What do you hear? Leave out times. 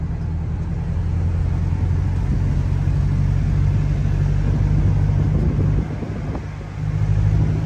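Tractor engine running steadily under way as it tows an open-air tram carriage, heard from on board.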